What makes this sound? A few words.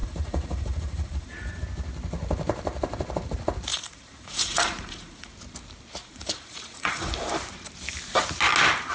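heat gun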